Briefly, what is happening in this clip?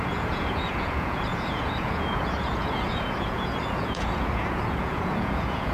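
Open-air ambience.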